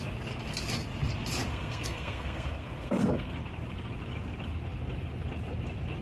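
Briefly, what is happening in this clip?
Steady rain falling on an RV's roof and awning, heard from inside.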